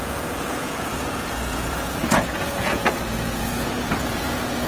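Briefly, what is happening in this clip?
Caterpillar E120B hydraulic excavator's diesel engine running steadily while it digs.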